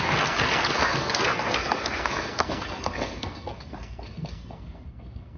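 Audience applauding, loud at first, then thinning to scattered claps and dying away over the last few seconds.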